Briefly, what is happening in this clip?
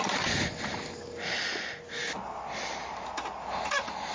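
Clicking and rattling of a garden hose and its metal fittings being handled and coupled to a valve on a steel stock tank.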